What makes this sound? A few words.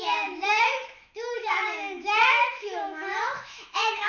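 child singing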